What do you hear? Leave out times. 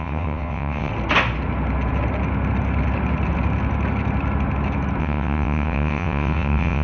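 KiHa 32 diesel railcar's engine idling, heard inside the driver's cab.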